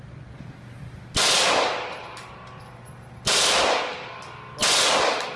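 Glock 18 machine pistol in a carbine kit firing three short full-auto bursts of 9mm, each about half a second long: about a second in, about three seconds in, and about four and a half seconds in. Each burst rings on briefly off the walls of the indoor range.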